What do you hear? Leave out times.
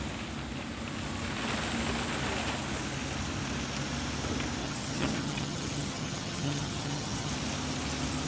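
Car driving on a wet road in rain, heard from inside the cabin: steady tyre and road noise with rain on the windshield.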